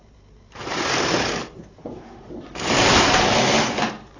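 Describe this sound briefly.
Single-bed domestic knitting machine carriage pushed back and forth across the needle bed to knit rows of jersey: a rasping slide with each pass, four passes, the last two loudest.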